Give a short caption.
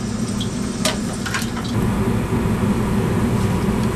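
Doughnut-kitchen work: a steady machine hum from the proofing cabinet and electric doughnut fryer, broken by several sharp metallic clinks and knocks as metal proofing trays and the fryer's wire rack are handled.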